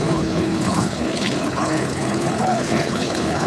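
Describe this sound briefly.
Several V8 demolition-derby car engines revving at once, their pitches rising and falling in long, overlapping sweeps.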